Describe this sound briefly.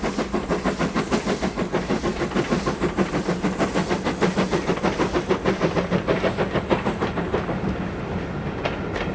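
Steam locomotive hauling a passenger train, its rapid, even exhaust beats building steadily from faint to loud as it approaches.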